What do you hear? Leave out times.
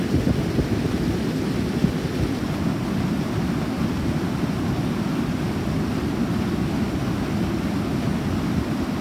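River water swollen by monsoon rain rushing and churning over a low weir: a steady, deep rush of white water.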